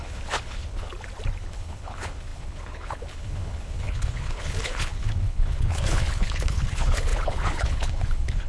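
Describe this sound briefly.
Shallow water splashing and dripping as a wet cast net is hauled out and gathered by hand, with wading steps in the water.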